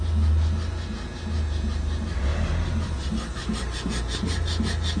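Strippit Super AG CNC punch press running, a steady low machine hum with a regular pulse. From about three and a half seconds a rapid, even, high-pitched rasping ticking comes in, about five a second.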